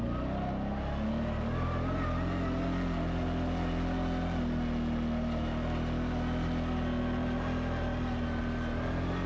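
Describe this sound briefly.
CFMoto X8 ATV's V-twin engine running under way, heard loud from the rider's seat with a rough, noisy rumble.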